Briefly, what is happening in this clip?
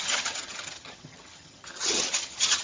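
Thin clear plastic record sleeve rustling and crinkling as a vinyl LP is handled and slid into it. First come a few light taps and clicks.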